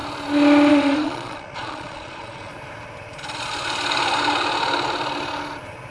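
Wood lathe running while a small gouge cuts into the end of a spinning maple blank, hollowing out a scoop, with the hiss of the cut swelling and fading. About half a second in there is a brief, louder pitched tone lasting under a second.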